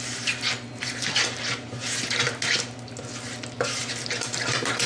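Spatula stirring and scraping wet cornbread batter around a plastic mixing bowl, in quick irregular strokes.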